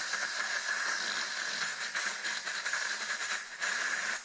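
Compressed air hissing steadily from a blow gun as it blows out the empty injector bore of a Perkins AD3.152 diesel's cylinder head to clean it before the compression tester goes in. The hiss dips briefly once, then cuts off near the end.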